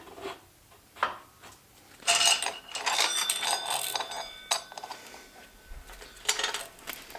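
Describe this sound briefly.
Hand work on a mini bike's rear wheel and drive chain: metal clicks, knocks and rubbing as the tyred wheel is slid onto its axle.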